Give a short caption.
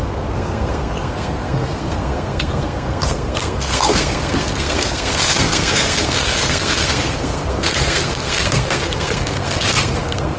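Chewing and crunching food.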